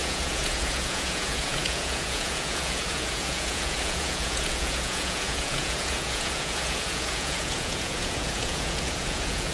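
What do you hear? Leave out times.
Steady rain ambience: an even hiss of rain falling on a surface.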